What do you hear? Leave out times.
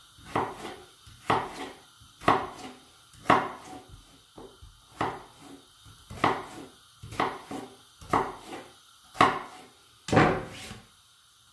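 Kitchen knife cutting raw potatoes into small cubes on a wooden cutting board.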